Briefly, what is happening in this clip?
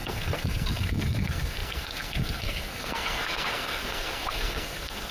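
Water lapping and trickling against the hull of a sailing canoe under way.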